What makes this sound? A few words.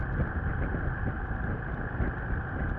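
motorbike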